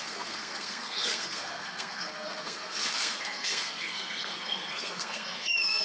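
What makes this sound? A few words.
hornbill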